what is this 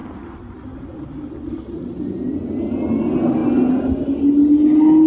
Soundscapes > Urban
final tram 3
finland, hervanta, tram